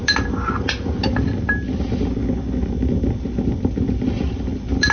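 A spoon clinks against glass cookware as cornstarch slurry is spooned into the soup. There are several sharp ringing clinks in the first two seconds and two more near the end, over a low steady background hum.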